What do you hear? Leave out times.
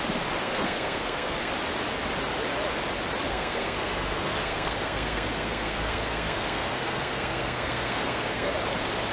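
Shallow river rushing over a stony bed: a steady wash of water noise, heard close to the water's surface.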